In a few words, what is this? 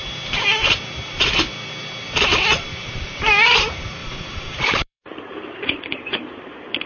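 cat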